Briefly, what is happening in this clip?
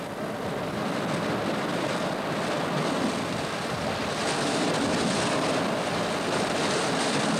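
Sea surf washing onto a sandy beach, with wind blowing across the microphone: a steady rushing noise that swells and eases.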